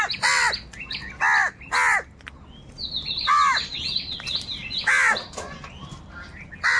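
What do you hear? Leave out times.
House crows cawing at intervals, a dozen or so harsh caws, some single and some in quick pairs or runs, over a constant fast, high chirping of small birds.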